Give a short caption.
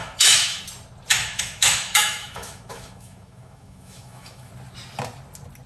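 A spoon chopping and scraping ground meat in a pan, breaking it up as it cooks.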